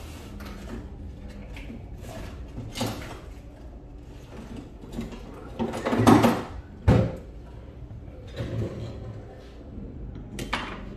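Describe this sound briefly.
Irregular metallic clinks and knocks of hand tools and small steel parts being handled on a wooden table while a PCP air rifle is taken apart.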